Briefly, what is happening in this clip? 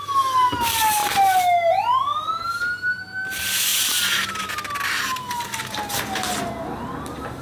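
Emergency vehicle siren wailing.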